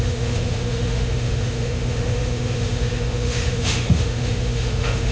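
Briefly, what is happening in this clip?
Irregular small clicks and scrapes of chopsticks on a ceramic plate as a man eats noodles, over a steady low electrical hum.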